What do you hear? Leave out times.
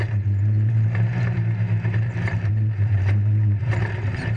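Off-road race vehicle's engine running loud and steady under power, heard from inside the caged cockpit, its pitch shifting briefly a couple of times. Frequent short knocks and rattles from the chassis over rough ground.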